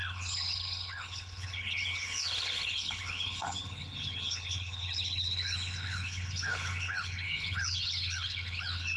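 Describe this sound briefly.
Wild turkey gobbling among a dawn chorus of songbirds.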